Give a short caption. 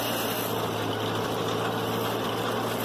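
Small vintage tractor's engine running steadily while pulling a manure spreader across a field.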